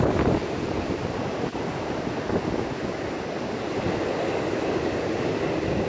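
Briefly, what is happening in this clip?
Ocean surf washing in over shoreline rocks: a steady rush of foaming water that swells in surges.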